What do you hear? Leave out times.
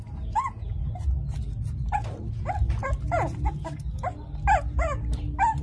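Hungry young puppies whining and squeaking in many short, high yelps in quick succession while they jostle for a milk bottle, with clicking throughout and a steady low rumble underneath.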